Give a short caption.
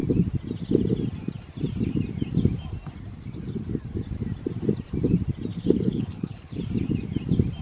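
A cricket trilling continuously on one high pitch, with wind buffeting the microphone in irregular gusts.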